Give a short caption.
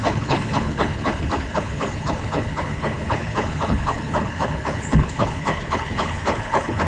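Steam locomotive exhaust chuffing in a regular beat over a steady steam hiss, growing steadily louder.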